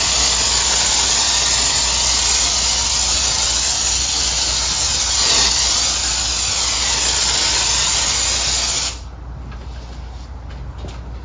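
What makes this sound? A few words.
pump sprayer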